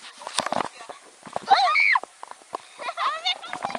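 A short, high-pitched vocal sound about halfway through and a fainter one near the end, over knocks and rustles from the camera being handled.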